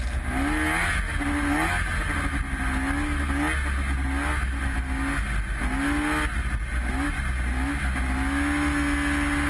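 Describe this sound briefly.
Snowmobile engine running hard and revving up and down repeatedly as the sled moves through deep snow, over a steady low rumble.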